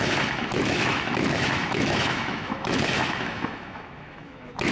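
Repeated sharp bangs and crackles in irregular clusters, several a second, each with a short ringing tail, pausing briefly near the end.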